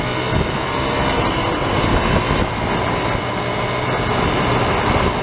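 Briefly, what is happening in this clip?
Aprilia RX125's single-cylinder 125 cc engine heard from onboard as the bike pulls away and accelerates through the gears, its pitch climbing and dropping back at each change.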